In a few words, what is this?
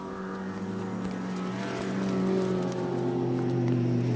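vehicle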